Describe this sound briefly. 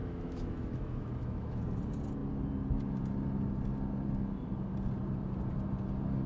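Mercedes-AMG GT C's twin-turbo V8 under hard track driving.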